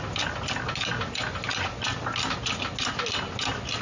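Central Machinery hydraulic bottle jack in a shop press being pumped by its handle: a fast, even run of ticks, about five a second, as the press slowly pushes a part into a GY6 scooter crankcase.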